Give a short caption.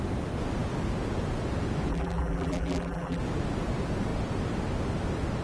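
Steady, unchanging hiss with most of its weight in the low and middle range, and no engine note, passing traffic or other separate events standing out.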